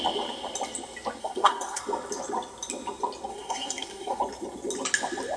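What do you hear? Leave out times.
Irregular gurgling and splashing water sounds.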